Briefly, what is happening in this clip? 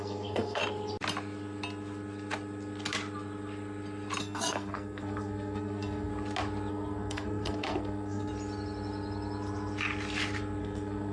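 Irregular metallic clinks and taps of tools and metal parts being handled during handbrake work, over a steady hum.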